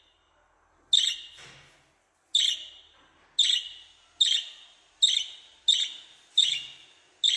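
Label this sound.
budgerigar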